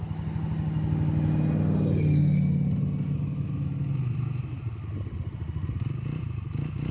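A 200cc trike scooter's engine running, its note swelling to a brief rev about two seconds in and then settling back to a steady run.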